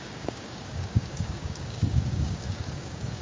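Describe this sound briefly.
Steady rain falling on wet pavement, an even hiss.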